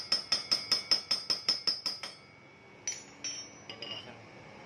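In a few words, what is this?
electric grinder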